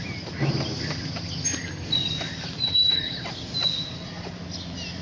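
Street ambience with three short, high, steady chirps about one and a half to three and a half seconds in, a few fainter gliding calls earlier, and scattered light taps.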